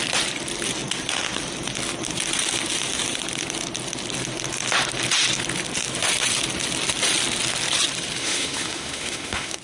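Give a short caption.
Fire crackling: a steady hiss with dense, irregular pops and snaps.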